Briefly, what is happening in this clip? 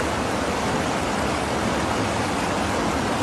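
Steady rushing noise with no distinct events, even and unbroken throughout.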